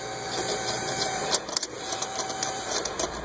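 Spark plug socket and extension turned by hand inside the plug tube of a 3.6L V6, threading a new spark plug into the cylinder head: a few light metal clicks over a steady hiss.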